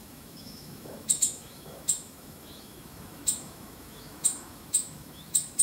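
Sharp, high clicks at irregular intervals, about eight in all and some in close pairs, over a few faint bird chirps in a quiet background.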